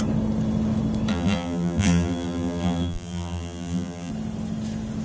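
A few light clicks and knocks of steel seekh skewers against the metal charcoal grill box as they are basted and turned, the loudest about two seconds in with a short metallic ring. A steady low hum runs underneath.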